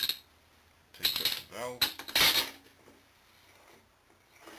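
Metal air-conditioning compressor parts clinking and clattering against each other and the metal workbench as they are handled, in several bursts over the first three seconds, the loudest about two and a half seconds in.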